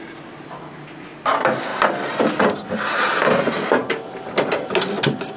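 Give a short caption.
Metal baking tray being handled and slid into an oven.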